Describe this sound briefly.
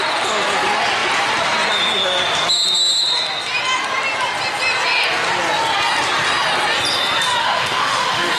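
Din of a crowded volleyball tournament hall: many voices mixed with volleyballs being hit and bouncing on the courts, echoing in the large room. Short high-pitched tones cut through it now and then.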